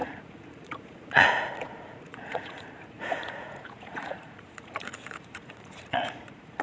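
A man breathing hard after paddling, a few heavy breaths, the strongest about one and a half seconds in, with small clicks and knocks of hand-line fishing gear being handled in a wooden outrigger boat.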